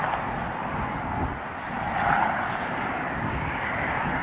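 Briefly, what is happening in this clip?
Wind buffeting the camera microphone: a steady, gusty rushing noise.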